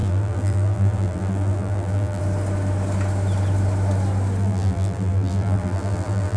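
Steady low machinery hum at the sugarcane unloading crane, with the tractor standing under it, running evenly while the cane bundle is hoisted off the trailer.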